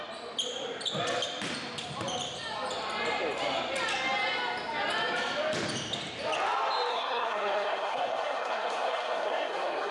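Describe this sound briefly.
Echoing gym during a volleyball match: players and spectators calling out and shouting, a volleyball bounced and struck.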